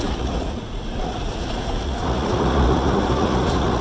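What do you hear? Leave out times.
Automatic car wash spraying water and soap onto the car's body and windows, heard from inside the closed cabin as a steady rushing wash.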